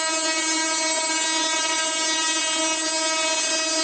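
Locomotive horn sounding one long, steady blast: a single held note rich in overtones.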